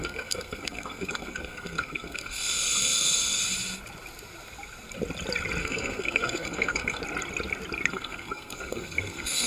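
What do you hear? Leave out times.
Scuba diver breathing through a regulator, heard underwater.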